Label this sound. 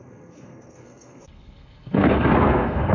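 frying oil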